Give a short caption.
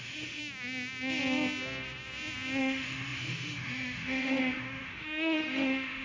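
Mosquitoes whining in a loud, continuous buzz whose pitch wavers constantly.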